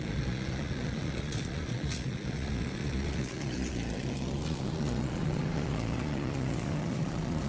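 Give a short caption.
Snow blower engine running steadily as it throws snow.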